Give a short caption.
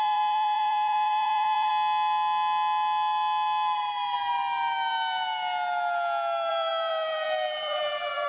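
Civil defense siren holding a steady two-pitch wail.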